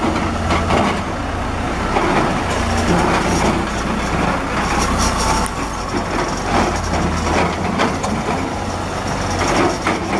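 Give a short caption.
Volvo EC210B crawler excavator's six-cylinder diesel engine running under load while digging, its note rising and falling as the hydraulics work. Scattered clanks and knocks of the bucket against rock and soil come through.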